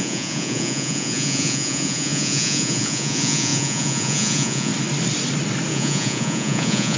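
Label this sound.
miniature train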